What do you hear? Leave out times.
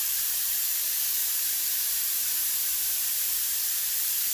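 Steady high hiss of compressed air from a gravity-feed spray gun, blown over fresh paint to evaporate the thinners.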